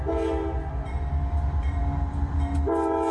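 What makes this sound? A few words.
freight train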